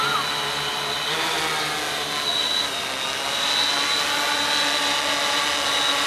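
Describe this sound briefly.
Multirotor drone hovering close by: a steady, loud buzz of spinning propellers and electric motors with a high whine.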